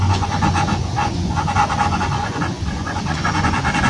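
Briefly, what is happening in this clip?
Graphite pencil scratching on paper in quick hatching strokes while shading.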